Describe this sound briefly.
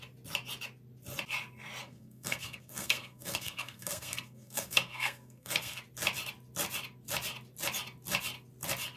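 Kitchen knife slicing a red bell pepper into thin strips, a steady run of quick cutting strokes, each knocking on the cutting board.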